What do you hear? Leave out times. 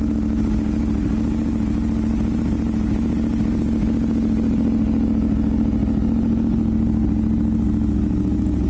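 Ducati 959 Panigale's Superquadro L-twin idling steadily through a full aftermarket exhaust, loud and even.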